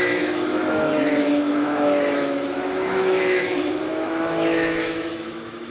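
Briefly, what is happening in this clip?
Several Porsche 911 GT3 Cup (992) race cars, each with a 4.0-litre flat-six, passing one after another at full throttle. Their engine notes repeatedly rise and drop as they shift up through the gears.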